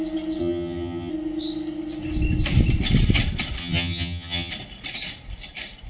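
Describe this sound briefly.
Level crossing barrier booms rising.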